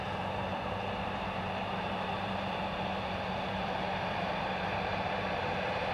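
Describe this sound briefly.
A Dassault Falcon 7X's three Pratt & Whitney Canada PW307A turbofans running at low power as the trijet taxis, a steady jet whine with several tones.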